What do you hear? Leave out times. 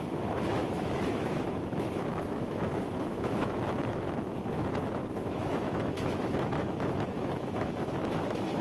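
Three-phase MEMU electric train running at speed, its rumble and rail noise heard through heavy wind buffeting the microphone from an open door or window.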